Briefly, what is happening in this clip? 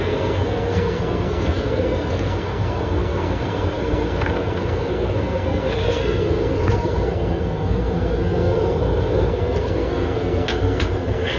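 Steady running rumble of a Long Island Rail Road M7 railcar heard from inside its restroom.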